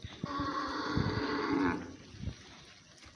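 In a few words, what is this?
farm animal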